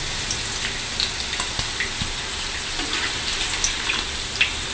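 Hot oil in a kadai sizzling faintly, with a few scattered small crackles and ticks, after a batch of potatoes has been fried golden.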